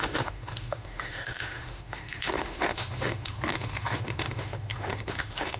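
Takis rolled tortilla chips being bitten and chewed with the mouth close to the microphone: an uneven run of sharp crunches.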